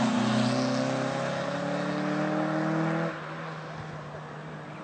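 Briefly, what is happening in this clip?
Small hatchback competition cars driven hard through a tight cone slalom: engines revving up and dropping again and again as they accelerate, shift and brake, with tyres squealing in the corners.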